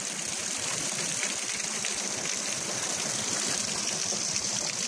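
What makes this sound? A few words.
rain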